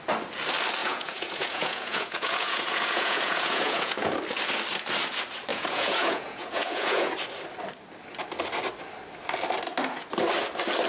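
Plastic shipping mailer crinkling and rustling as it is opened and a cardboard box is pulled out of it, followed by the box being handled and its flaps opened. The rustling comes in irregular bursts, heaviest in the first half.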